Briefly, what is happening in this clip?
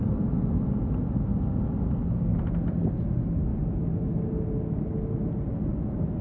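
Cabin noise of an Airbus A320 on its landing rollout, heard from a window seat over the wing.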